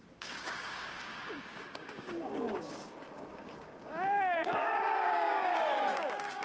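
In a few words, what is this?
baseball game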